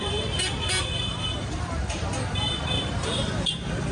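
Busy street sound: short vehicle horn toots several times over a steady traffic rumble, with the chatter of people around.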